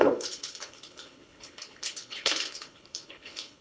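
Plastic packaging bag crinkling in the hands as it is opened. It is loudest at the start, with another burst about two and a half seconds in and scattered crackles between.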